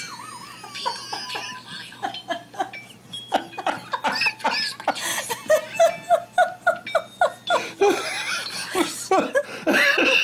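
A person laughing hard in quick repeated bursts that grow louder toward the end, over the crinkle of a plastic bag.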